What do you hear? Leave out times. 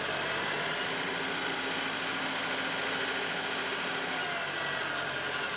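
RK 74 tractor's 74-horsepower diesel engine running steadily as the tractor drives, with a few brief shifts in pitch.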